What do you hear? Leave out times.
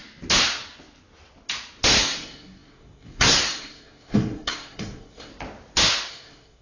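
Wooden practice swords clacking together in sparring: about a dozen sharp strikes at uneven intervals, each with a short ringing echo off the room's walls.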